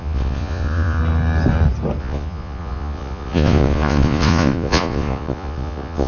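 Holstein cattle in a metal livestock trailer: one low moo lasting about a second and a half near the start. A burst of loud clattering knocks follows about halfway through, over a steady low engine rumble.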